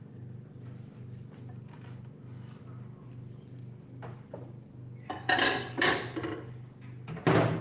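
Glass baking dish of cut vegetables clattering as it is handled and set into a microwave oven, a few knocks building to a clatter halfway through, then one sharp knock near the end, the loudest sound, as the oven door is shut.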